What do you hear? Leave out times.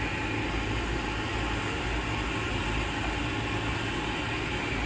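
French fries deep-frying in large woks of hot oil: a steady sizzle over a constant low rumble.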